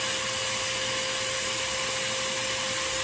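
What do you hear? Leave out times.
Small power tool's electric motor running steadily at high speed, spinning a workpiece held in its chuck.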